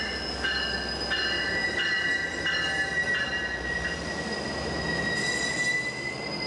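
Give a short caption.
MBTA commuter train with a diesel locomotive pulling into the station.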